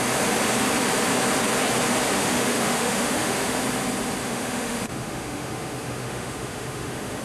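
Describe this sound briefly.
Steady rushing noise of shop air-handling machinery, such as a spray booth's exhaust fan.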